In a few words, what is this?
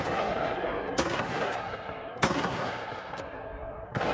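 revolver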